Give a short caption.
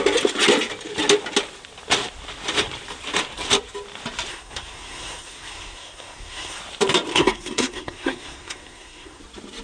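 Thin titanium panels of a Pomoly T1 Mini folding wood stove clicking and clinking in irregular clusters as the stove is unfolded and slotted together by hand, with brief quiet pauses between handlings.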